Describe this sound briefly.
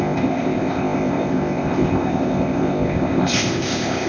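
JR 415 series 1500-subseries electric train humming steadily at the platform.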